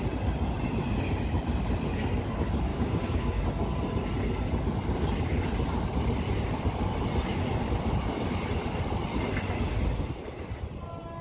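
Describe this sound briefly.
Passenger train coaches running past at speed, wheels clattering on the rails.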